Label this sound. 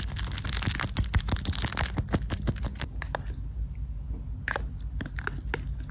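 food packaging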